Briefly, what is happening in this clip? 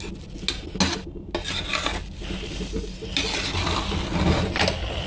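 A wooden stick and a perforated metal ladle stirring and mashing thick, cooked ragi and rice in a pressure cooker, scraping through the mixture.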